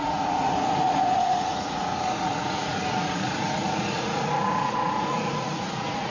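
Floor sander running, a steady motor whine over a faint hiss.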